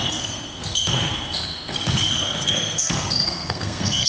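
Basketball bouncing on the court during live play, with a string of short, high-pitched sneaker squeaks from players cutting and stopping.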